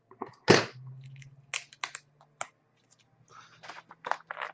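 Scissors snipping through plastic shrink wrap on a card box, with crisp crackles of the wrap. A sharp snap about three-quarters of a second in is the loudest, and a few smaller clicks and crackles follow, with a cluster near the end.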